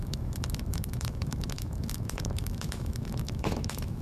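Crackling campfire: irregular pops and snaps over a low steady rumble, with a louder pop about two-thirds of the way through.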